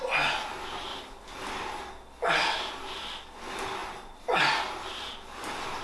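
A man's hard, strained exhalations through teeth clenched on his T-shirt, one per rep of a cable rope pull, three times about two seconds apart.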